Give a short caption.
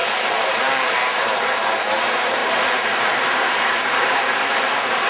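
Several winged outlaw dirt karts racing together, their engines running hard under a dense, steady wash of noise, with overlapping engine notes rising and falling in pitch as they go around the track.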